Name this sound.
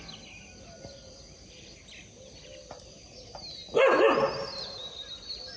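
dog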